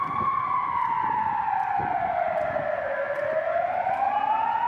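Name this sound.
siren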